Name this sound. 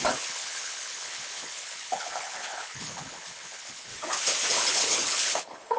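frying pan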